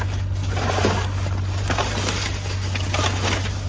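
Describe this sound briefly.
Rummaging through discarded goods in a dumpster: irregular rustling, light knocks and clatter of items and packaging being handled, over a steady low hum.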